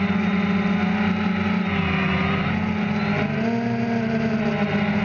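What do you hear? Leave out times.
Quadcopter drone's motors and propellers running with a steady buzzing hum, heard from on board the drone.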